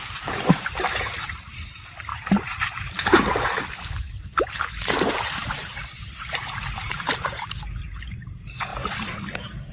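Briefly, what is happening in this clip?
Macaques splashing in a pool as they leap in, wade and swim: an irregular string of water splashes.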